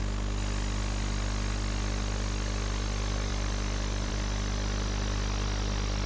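Emax Nighthawk FPV racing quadcopter's brushless motors spinning at idle while the quad sits on the ground, a steady buzzing whine with a high tone drifting slowly down. It gets a little louder near the end as the throttle comes up for takeoff.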